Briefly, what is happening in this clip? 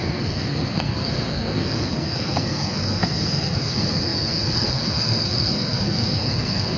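Insect chorus from the creek-side vegetation: a steady high-pitched shrilling in two pitches.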